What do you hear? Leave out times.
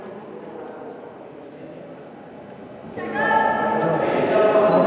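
Basketballs bouncing on a hardwood gym floor amid unclear shouting from players and spectators, echoing in the gym.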